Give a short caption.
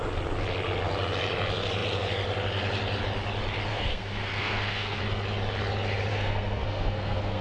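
Loaded semi truck's diesel engine running hard down the drag strip.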